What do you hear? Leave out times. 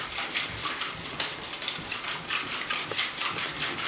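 Steel knife burnishing Venetian plaster.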